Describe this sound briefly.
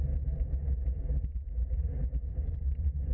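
Steady, loud, deep rumble of wind buffeting and road vibration picked up by a handlebar-mounted camera on a road bike riding along.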